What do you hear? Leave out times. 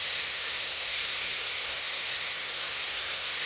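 Steam locomotive 5917, an NSWGR 59 class, standing and venting steam in a steady, unbroken hiss.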